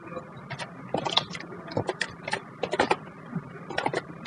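Typing on a computer keyboard: quiet, irregular keystroke clicks at a few keys a second.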